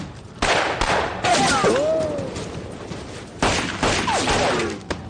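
Pistol shots in a gunfight, sudden and loud, each trailing off in a smear of echo lasting about a second: one shot under a second in, another soon after, and another a little before the four-second mark.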